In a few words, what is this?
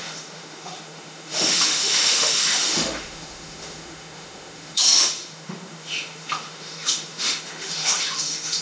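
sink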